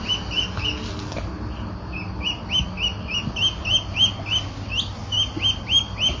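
Duckling peeping: a steady run of short, high chirps, about three a second, with a brief pause about a second in.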